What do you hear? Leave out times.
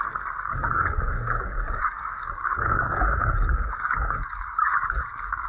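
Underwater sound picked up by a snorkeler's submerged camera: a steady hiss, with muffled low rushes of moving water that come and go.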